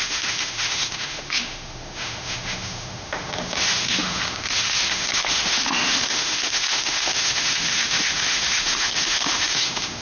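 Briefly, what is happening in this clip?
Hand tools and small metal engine parts being handled as a cover is taken off a two-stroke dirt bike engine. It is a run of rustling and scraping with sharp clicks and clinks now and then.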